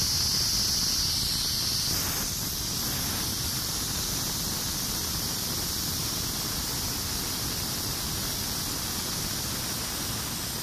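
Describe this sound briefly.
Compressed air hissing out of an opened brass valve on an Earth Fuji 10 hp air compressor's line below the pressure gauge, bleeding off tank pressure.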